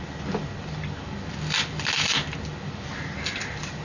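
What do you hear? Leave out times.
Pomegranate being peeled by hand: scattered small clicks and crackles as the rind is pried off.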